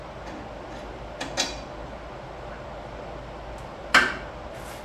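Metal clinks of a wrench on a mower blade bolt and the steel blade and deck: two light clinks about one and a half seconds in, then one sharp clink that rings briefly about four seconds in.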